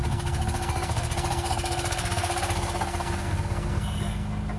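Motor vehicle engine running steadily, a low rumble with a fast, even rattling pulse and a steady hum over it.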